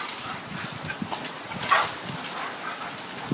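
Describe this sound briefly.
Two husky-type dogs play-fighting: irregular scuffling of paws on dirt and bodies bumping.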